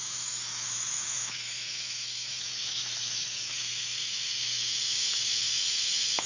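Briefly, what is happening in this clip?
Compressed-air vacuum ejector (Piab VGS2010) hissing steadily as it runs, exhausting its drive air while its suction cup holds a suture pouch.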